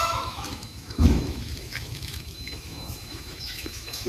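A brief faint chicken call at the start, then a soft low thump about a second in, over quiet room tone.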